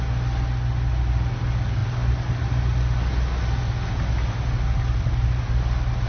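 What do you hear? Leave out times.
Steady low drone of a catamaran's engine running under way, over the rushing wash of water in its wake.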